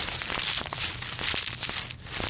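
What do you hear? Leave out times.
Giraffe browsing in a tree, stripping and chewing leaves and twigs: an irregular, continuous crackling, tearing and rustling.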